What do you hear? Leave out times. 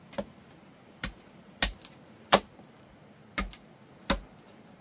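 Chopping.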